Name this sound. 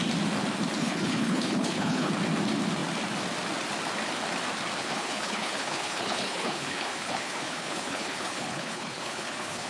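applause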